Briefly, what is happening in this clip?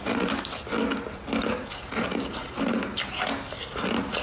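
Hard clear ice being bitten and chewed: a fast, irregular run of sharp crunches and cracks as teeth break through the ice.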